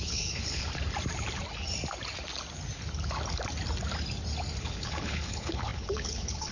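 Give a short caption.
Water splashing and sloshing as fish thrash at the surface inside a seine net being hauled to the bank, with scattered short splashes over a steady low rumble.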